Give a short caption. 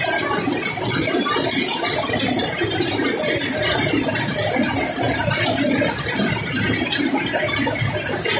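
Heavy tropical rain falling steadily, a dense hiss with many sharp drop hits close by.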